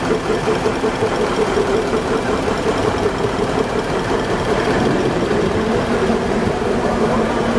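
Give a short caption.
D301 diesel locomotive's engine idling with a steady, fast pulsing beat.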